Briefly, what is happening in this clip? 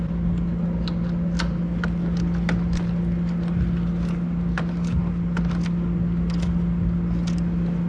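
Scattered light clicks and taps of a bolt and hand tools as a thermostat-housing bolt is fed in and threaded down from the top of the engine bay. The clicks are irregular.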